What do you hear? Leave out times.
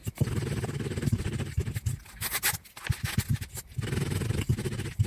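Wooden rolling pin rolling back and forth over dough on a silicone mat.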